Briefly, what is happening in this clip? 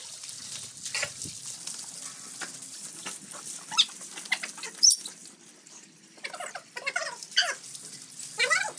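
Water spraying from a garden hose onto a dog's coat.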